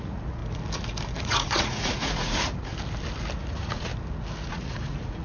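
Packaging being handled and crumpled, a crinkling rustle that is loudest about one and a half seconds in, with a few fainter crackles after.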